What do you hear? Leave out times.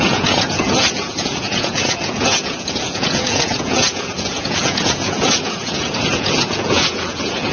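Automatic wire seal-inserting and crimping machine running: a steady mechanical noise with frequent, irregular sharp clicks and clacks from its moving parts.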